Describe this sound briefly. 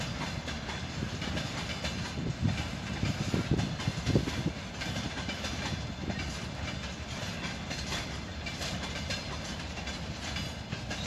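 Open freight wagons of a long freight train rolling past, their wheels rumbling and clattering on the rails in a steady run, with a few louder knocks.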